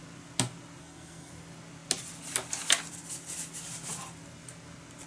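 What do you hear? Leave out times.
Cardstock being handled on a craft table.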